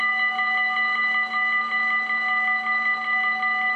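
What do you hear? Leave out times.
Dutch automatic half-barrier level-crossing warning bells ringing loudly and without a break: the signal that a train is approaching and the barriers are closing.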